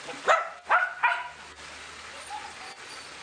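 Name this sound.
dog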